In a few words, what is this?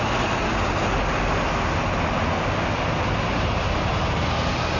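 road traffic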